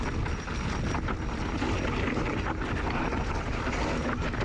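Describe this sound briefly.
A mountain bike rattling down a rocky, overgrown singletrack, with wind rushing over the camera microphone and brush scraping past the bars.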